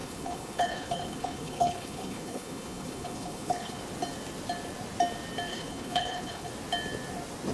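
Bells on a grazing flock of sheep clanking irregularly, a few short ringing strikes a second that die away quickly, over a low, steady outdoor hiss.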